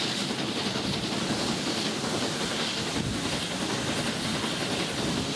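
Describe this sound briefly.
Steam train heard from an open carriage window: the steady running noise of the coaches on the rails, mixed with the working of the USATC S160 2-8-0 locomotive No. 2251 'Omaha' ahead. There is no whistle.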